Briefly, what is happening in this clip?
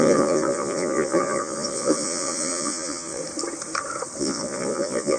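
Scuba diver breathing through a regulator, recorded underwater: a short hiss on each inhale.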